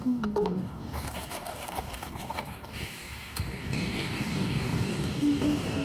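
Water poured from a plastic gallon jug into a Jetboil stove's cooking cup: a steady trickle and splash as the cup fills.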